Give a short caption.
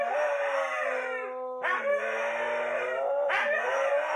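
Two husky-type dogs howling at each other, with long wavering howls overlapping and broken up by sharp barks and yips.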